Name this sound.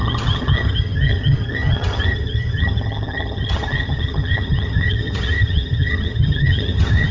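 night chorus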